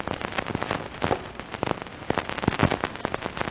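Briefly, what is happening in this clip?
Microphone handling noise.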